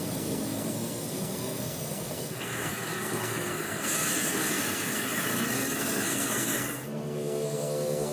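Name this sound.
engine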